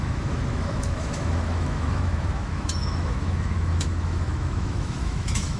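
Street traffic: a steady low engine hum of passing or idling road vehicles, with a few sharp clicks.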